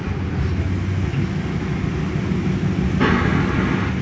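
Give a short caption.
Low, steady rumble and hum inside a passenger train coach while the train is being shunted.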